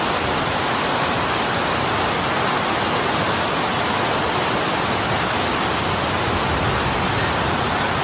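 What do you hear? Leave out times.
Steady rushing noise of a winter snowstorm's wind.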